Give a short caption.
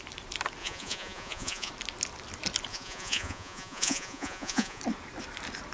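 Two-week-old Bernese mountain dog puppies mouthing and chewing on each other, making soft scattered clicking and smacking sounds with a few short squeaks.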